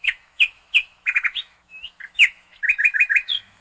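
A small bird singing: sharp, high chirps about three a second, broken twice by quick runs of four or five notes. It begins abruptly.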